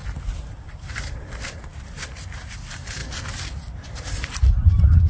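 Gloved fingers handling a small dug-up aluminium tin with soil on it, giving a string of light clicks and scrapes. About two-thirds of the way through, a low rumble comes up on the microphone, and faint wavering bird calls follow near the end.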